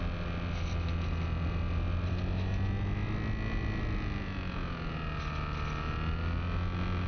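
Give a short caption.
Onboard recording of a HobbyZone Champ RC airplane in flight: its small electric motor and propeller whine loudly and steadily over wind noise.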